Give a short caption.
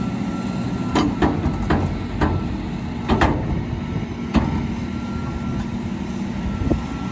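Tractor engine running steadily at low speed.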